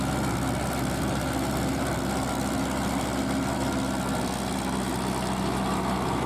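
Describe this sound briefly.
Landini tractor's Perkins 4.1-litre four-cylinder diesel engine running steadily under load while pulling a rotary tiller through dry soil.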